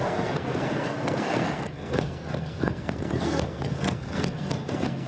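Trials motorcycle two-stroke engine running steadily, with scattered sharp clicks and knocks from about two seconds in.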